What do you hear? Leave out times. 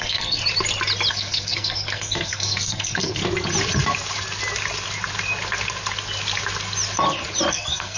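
Onions being stirred with a wooden spoon in oil in an electric pressure cooker's inner pot, with a few sharp knocks of the spoon against the pot, over a steady low hum. Birds chirp in the background throughout.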